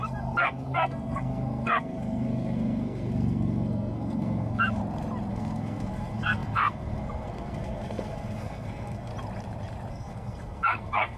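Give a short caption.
Dutch Shepherd puppies yipping and barking in quick runs of short, high yelps, several clusters of them, over a steady low hum.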